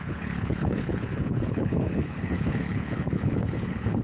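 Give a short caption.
A vehicle driving alongside a galloping horse on sandy ground: a steady rumble of engine and tyres, with wind buffeting the microphone in irregular thumps.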